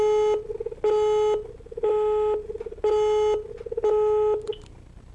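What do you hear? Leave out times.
Telephone busy tone from a Siemens phone handset on a blocked call.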